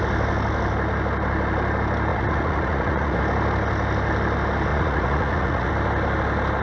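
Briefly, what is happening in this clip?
Straight-piped Cat 3406 diesel in an International dump truck idling steadily, with the backhoe's engine running alongside.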